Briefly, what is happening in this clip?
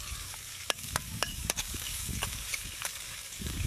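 Chopped onions and green chillies sizzling in hot oil in a metal kadai, with frequent sharp crackles and pops.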